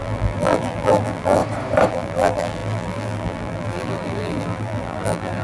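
Large tailor's shears snipping through folded trouser cloth laid on a table: a run of short snips about two a second, a quieter stretch midway, then a few more snips near the end, over a low steady hum.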